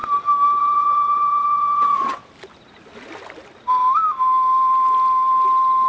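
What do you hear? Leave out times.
A small flute blown in three long held notes at nearly the same pitch, each opening with a quick upward flick and separated by short pauses.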